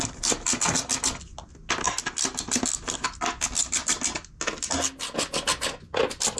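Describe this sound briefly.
Hand ratchet with an 8mm socket clicking in quick runs while backing out the screws that hold a plastic fender housing, with a few short breaks between runs.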